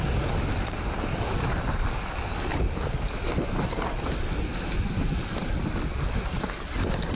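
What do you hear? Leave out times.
Wind buffeting the microphone and the tyres of a Cotic mountain bike rolling fast over a dirt trail, with the bike knocking and rattling over bumps.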